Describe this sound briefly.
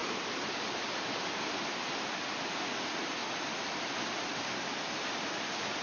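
A mountain creek rushing steadily over rock ledges and into deep pools carved in the stone: a loud, even roar of falling and flowing water.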